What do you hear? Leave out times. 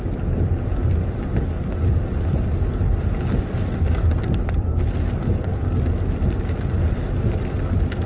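Steady low rumble of a car driving on a wet road, heard from inside the cabin: engine and tyre noise with a hiss of tyres on wet tarmac.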